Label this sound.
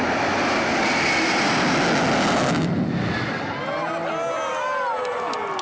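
jet engine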